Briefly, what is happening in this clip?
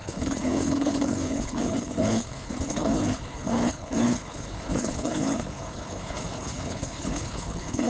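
Enduro motorcycle engine being ridden off-road.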